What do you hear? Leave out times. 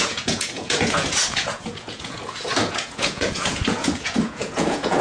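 Two dogs play-wrestling, giving short whines and vocal sounds among a busy run of sharp clicks and knocks from paws and claws on a hardwood floor and raised dog cots.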